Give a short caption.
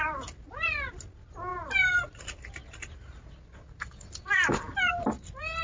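A cat meowing over and over: short meows that rise and fall in pitch, in runs of two or three.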